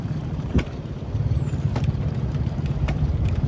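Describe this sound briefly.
Low rumble of wind buffeting the microphone during a bicycle ride, with scattered sharp clicks and rattles.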